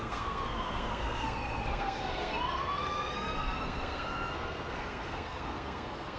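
Police car siren wailing over street traffic noise: one slow falling sweep, then a sharp rise about two seconds in that keeps climbing slowly.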